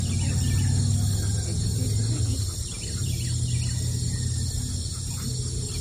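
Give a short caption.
Outdoor field ambience: a steady high chorus of insects trilling over a low steady rumble, with a few faint bird chirps.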